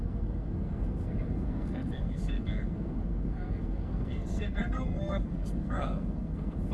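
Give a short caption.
A car driving at highway speed, heard from inside the cabin: a steady, loud, low rumble of road and engine noise.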